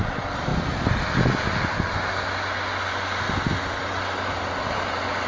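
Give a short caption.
Tractor engine running steadily under load as it pulls a plough through the soil, with a few short low thumps of wind on the microphone.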